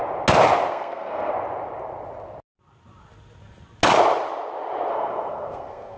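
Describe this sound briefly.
Ruger LC-series compact pistol fired in slow single shots.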